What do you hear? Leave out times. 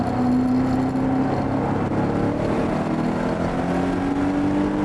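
Inside the cabin of a 1979 Porsche 930 Turbo, its air-cooled turbocharged flat-six is driven hard on track.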